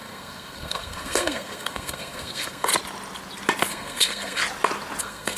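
Tennis ball struck by rackets and bouncing on a hard court in a quick rally: about six sharp pops, the last five coming under a second apart, with lighter ticks of footsteps between them.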